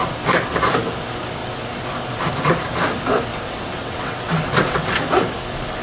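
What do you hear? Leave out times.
Kitchen knife slicing a green bell pepper on a plastic cutting board.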